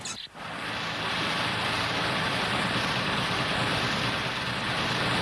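A heavy engine running steadily with a constant rumbling drone, starting abruptly about half a second in.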